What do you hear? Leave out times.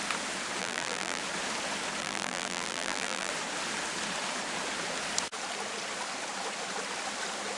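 Shallow mountain creek running over and around stones: a steady rush of water.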